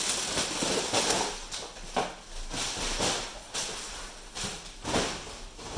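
Clear plastic bag crinkling and rustling in irregular swishes as empty snack boxes and wrappers are pushed into it and the full bag is carried.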